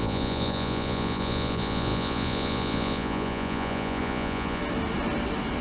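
Ultrasonic cleaning tank running, its agitated water giving off a loud, high-pitched hiss. The hiss cuts off suddenly about two and a half seconds in, leaving a quieter steady background noise.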